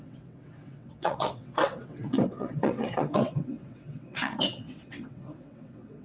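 Scattered light knocks and clicks of things being handled, coming in several small clusters between about a half and four and a half seconds in.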